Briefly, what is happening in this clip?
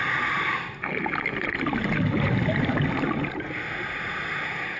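Scuba diver's regulator breathing heard underwater.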